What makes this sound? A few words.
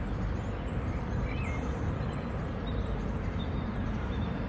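rain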